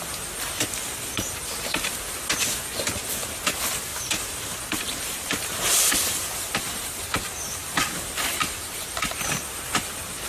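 A hand digging tool chopping into hard earth in a steady rhythm of sharp strikes, about one every 0.6 seconds, with a short scrape of loose soil about six seconds in.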